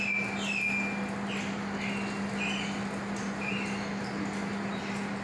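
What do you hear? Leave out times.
Steady low hum of a saltwater aquarium's pump and equipment, with a scattering of short, high, falling chirps.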